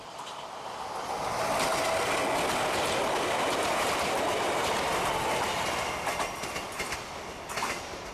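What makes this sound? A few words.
train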